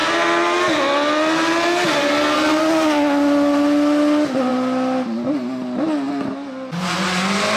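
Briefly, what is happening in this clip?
Historic rally cars driven hard on a closed stage, their engines revving up through the gears with a sharp drop in pitch at each upshift, the engine note coming and going as the cars pass.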